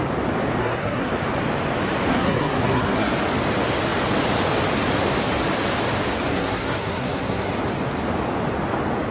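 Surf on a sandy beach: small waves breaking and washing up over the sand in a steady rushing hiss that swells about one and a half seconds in and eases off near the end.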